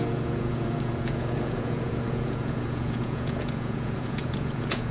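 Small plastic clicks and rustles of a trading card being handled and slid into a clear plastic toploader, over a steady low hum, with one sharper click near the end.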